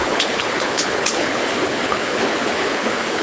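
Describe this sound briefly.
Running water of a stream, a steady rushing.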